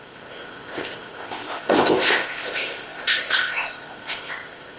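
Metal measuring cups clinking and a plastic canister lid being handled on a counter: two short spells of clatter, about two seconds in and again about three and a half seconds in.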